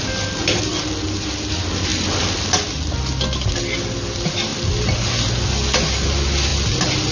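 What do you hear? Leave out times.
Fried rice sizzling in a wok while a metal spatula stirs and scrapes it, with frequent sharp clicks of the spatula against the pan.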